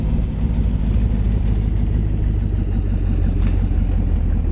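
The GM 350 V8 crate engine of a 1929 Ford Model A pickup hot rod running with a low, steady exhaust note as the truck drives past.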